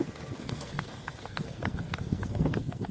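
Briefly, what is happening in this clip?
Large radio-controlled sailplane touching down and rolling across mown grass close by.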